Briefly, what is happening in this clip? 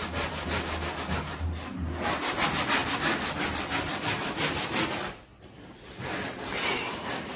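Hand sanding of body filler on a car body panel.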